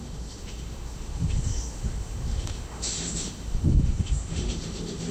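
Wind buffeting the microphone in uneven low rumbles, strongest about three and a half seconds in, with a few short high bird chirps in the background.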